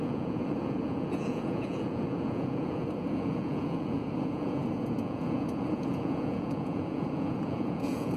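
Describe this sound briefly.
Steady cabin noise of an Airbus A320 in flight, heard from a window seat over the wing: the engines and the rush of air past the fuselage as an even, low rumble. A few faint ticks sound over it.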